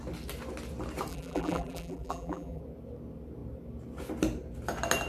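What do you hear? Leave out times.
A plastic spoon knocking and scraping against a glass bowl and glass as whipped cream is scooped into a piping bag.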